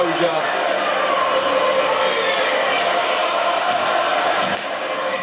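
Steady roar of a large stadium boxing crowd on the fight broadcast, with a commentator's voice faintly beneath it.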